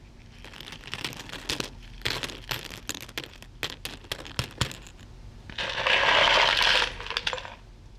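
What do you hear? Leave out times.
Plastic buttons, beads and sequins clicking and rattling against each other as a hand stirs and scoops them in a cloth-lined plastic bowl.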